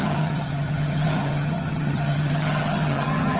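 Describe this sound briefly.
Student Formula race car engine idling steadily, with several short revs that rise and fall in pitch.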